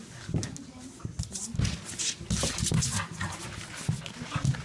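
Two dogs play-wrestling on a wooden floor: irregular scuffles and knocks of bodies and paws, with short dog noises mixed in.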